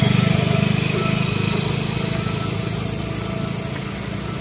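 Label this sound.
motorcycle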